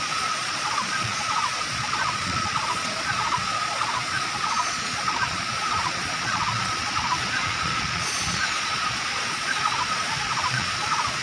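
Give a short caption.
Kuang Si waterfall's tiered cascades pouring, a steady rush of falling water.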